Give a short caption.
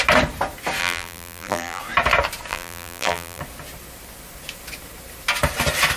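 Metal radio chassis of a Hallicrafters S-40A shortwave receiver being handled and shifted on a workbench: irregular metallic clunks, rattles and scrapes.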